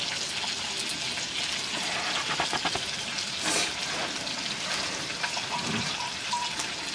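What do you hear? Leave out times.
Food sizzling steadily in a metal pan over an open wood fire, with scattered small crackles and knocks.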